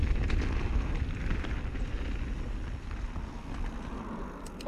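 Wind buffeting the action camera's microphone as a mountain bike rolls over a gravel track, with scattered ticks of grit under the tyres. The noise fades toward the end.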